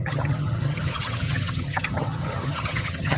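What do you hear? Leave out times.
Hands sloshing and squeezing wet mud in a tub of muddy water.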